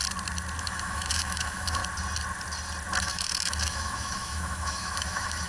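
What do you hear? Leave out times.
Land Rover driving over a rough dirt-and-ice mountain track: a steady low rumble of engine and tyres, with scattered sharp clicks and rattles.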